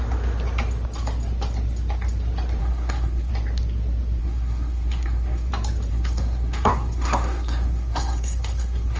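Dog smacking its mouth and clicking its tongue, working at peanut butter stuck to the roof of its mouth: a run of irregular wet clicks, with two louder smacks about two-thirds of the way through.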